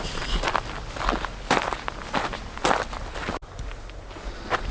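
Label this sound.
footsteps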